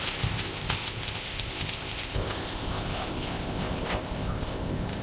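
Thin-sliced pork belly and kimchi sizzling steadily on a cast-iron lid griddle, with a few sharp pops of spitting fat.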